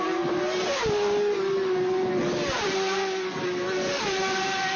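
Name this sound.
racing motorcycle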